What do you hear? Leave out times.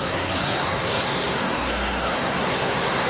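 Steady outdoor background noise, wind on the microphone over a low steady hum.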